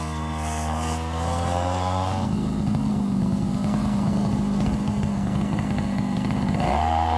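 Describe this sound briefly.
Ryu backpack brush cutter engine running fast while cutting thick grass, its pitch dipping and recovering again and again as the blade meets the grass.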